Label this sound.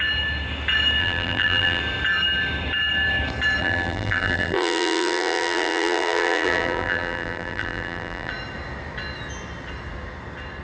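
train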